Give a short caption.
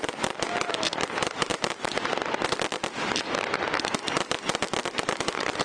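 Aerial fireworks display going off in a dense, unbroken barrage of rapid cracks and bangs as many comets and bursts fire at once.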